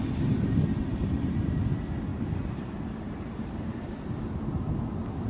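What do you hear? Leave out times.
Electric trains on the tracks: a class 18 electric locomotive hauling double-deck coaches runs past with steady rumbling wheel and rail noise.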